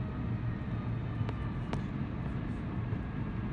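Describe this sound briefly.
Steady cabin noise of an Airbus A350-900 in flight, heard from a window seat: an even rumble of its Rolls-Royce Trent XWB engines and airflow, with a low hum.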